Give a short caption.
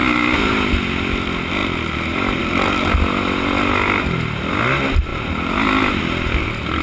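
Motocross dirt bike engine being raced, revving up and falling off again and again through the turns and straights, with wind rumbling on the helmet-mounted microphone.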